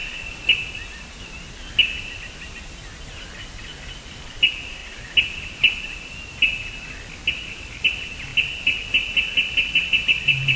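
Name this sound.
bittern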